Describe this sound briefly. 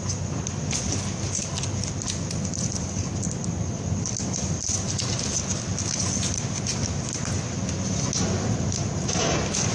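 Plastic drinking straws being handled: faint, irregular small clicks and crinkles as cut straw pieces are pushed one after another into a straw stem.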